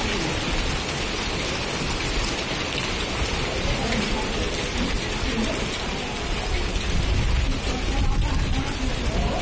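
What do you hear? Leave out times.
Hail falling on bare earth: a steady hiss of hailstones striking the ground, dotted with small ticks.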